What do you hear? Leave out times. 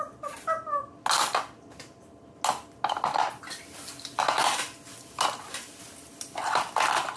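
Kitchen utensils (metal tongs, whisks, spatulas and ladles) clinking and knocking as they are dropped and shuffled one by one into a wooden utensil caddy on a stone countertop, in irregular clatters.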